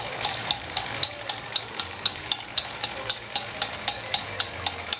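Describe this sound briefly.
Wilesco toy steam engine running steadily and driving a toy Empire water pump through a thin line belt.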